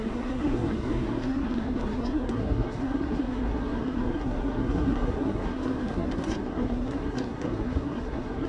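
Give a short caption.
Bicycle rolling over stone paving: a steady rumble and rattle with scattered clicks.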